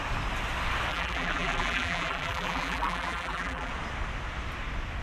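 Jet noise from an Airbus A350-900's Rolls-Royce Trent XWB engines as the airliner climbs away after takeoff: a steady rushing sound that slowly fades.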